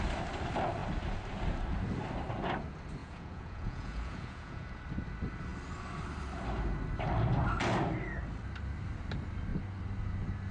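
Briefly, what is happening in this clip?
Diesel engines of a wheel loader and a dump truck running steadily, with a few sharp hisses of air like air-brake releases.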